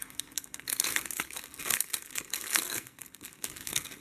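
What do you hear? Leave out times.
A thin clear plastic bag crinkling as hands handle it and pull skeins of embroidery floss out of it.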